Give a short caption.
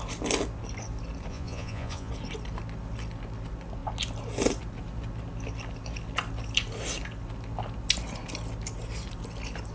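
Close-miked eating sounds: chewing of grilled beef, with a metal spoon and chopsticks clicking against a stone pot, bowls and the grill, over a steady low hum.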